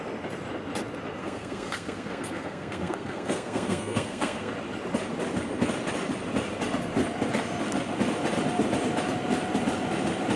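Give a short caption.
JR West 281 series limited-express electric multiple unit, nine cars, pulling away from the station and running past, its wheels clacking over the rail joints. The noise builds gradually as the train goes by.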